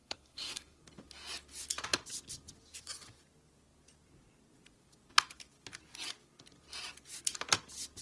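A rotary cutter slicing through cotton fabric against a self-healing cutting mat along an acrylic ruler edge: several short rasping cuts, a pause, then more cuts near the end. A single sharp click a little past halfway is the loudest sound.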